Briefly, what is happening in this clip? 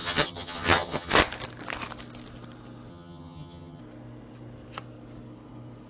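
Foil wrapper of a Panini Contenders football card pack being torn open and crinkled in the hands.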